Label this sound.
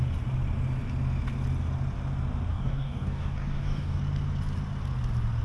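road traffic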